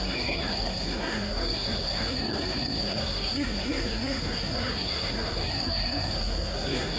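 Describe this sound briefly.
Steady, high-pitched drone of an insect chorus.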